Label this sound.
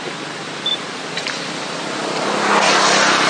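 vehicle engine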